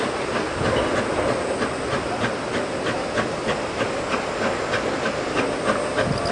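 QJ-class 2-10-2 steam locomotive working a loaded coal train slowly, heard from a distance: a low rumble with a steady run of short beats, about three a second. Faint high chirping, like an insect, comes in near the end.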